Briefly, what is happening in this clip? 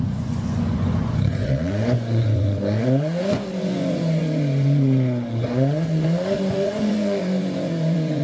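Alfa Romeo 4C's 1.75-litre turbocharged four-cylinder engine.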